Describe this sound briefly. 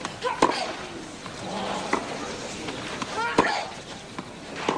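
Tennis ball struck back and forth with rackets in a clay-court baseline rally.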